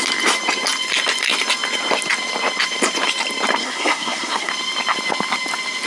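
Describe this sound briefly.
Close-miked chewing of rice and pork.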